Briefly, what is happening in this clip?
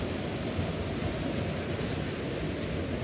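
Fast stream rushing over rocks in white-water rapids: a steady, loud rush of water, loud because the water breaks over stones midstream.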